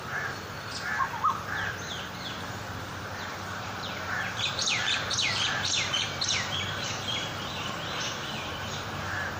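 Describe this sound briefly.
Morning birds calling over a faint steady background.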